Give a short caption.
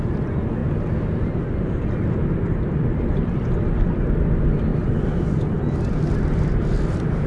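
Wind buffeting the microphone and water lapping against a fishing kayak on choppy open water: a steady low rumble.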